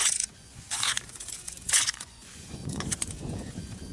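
Latex condom slick with lube rubbing and stretching as a Glock 17 magazine is drawn out of the grip with the condom still over both: three short rustles about a second apart, then softer, lower handling noise.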